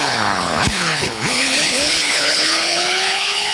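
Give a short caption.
Kyosho Nitro Tracker RC truck's small nitro engine revving up and down, its pitch repeatedly rising and falling with the throttle.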